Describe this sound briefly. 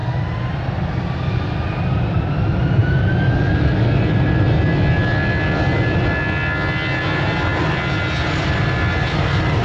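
Airbus A320's twin IAE V2500 turbofan engines spooling up to takeoff thrust.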